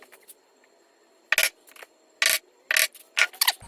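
A handful of sharp clicks and knocks, starting about one and a half seconds in and coming roughly every half second, from metal tools and parts being picked up and set down on a wooden workbench. Near the end a low rumble of handling noise sets in.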